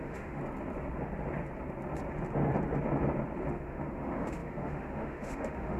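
Gas grill burners running under a tri-tip: a steady rush of flame with faint crackles of fat, swelling briefly about two and a half seconds in.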